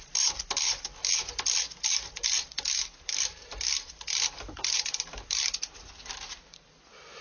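Hand ratchet clicking in quick back-and-forth strokes, about three a second, as a valve-body bolt is unscrewed. The clicking stops about six and a half seconds in.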